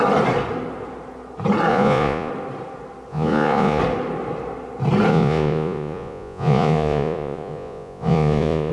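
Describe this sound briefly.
Male lion roaring in a bout.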